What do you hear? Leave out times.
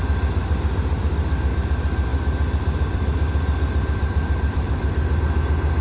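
GE diesel freight locomotives running near idle, with a deep, rapidly pulsing engine note.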